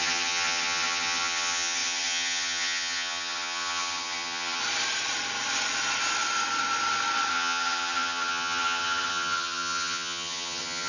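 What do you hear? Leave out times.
Band saw running and cutting pine, the cutting noise rising and falling as the block is fed through curves along a steady motor hum.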